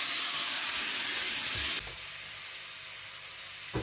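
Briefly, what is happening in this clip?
Washed rice poured into hot oil and browned vermicelli in a granite-coated pan, setting off a loud sizzle.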